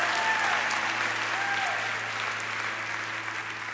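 Live concert audience applauding and cheering, with a few shouts, over a low steady tone; the sound fades out gradually.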